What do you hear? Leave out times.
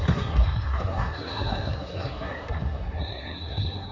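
Volleyballs being struck, a few sharp smacks echoing through a large gymnasium, amid players' voices calling out on court.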